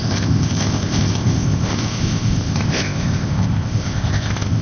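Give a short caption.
Outdoor ambience.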